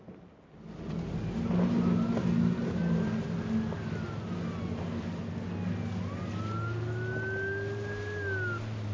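Motorboat engines running loud, coming up sharply about half a second in, with a high tone that rises and then falls, twice.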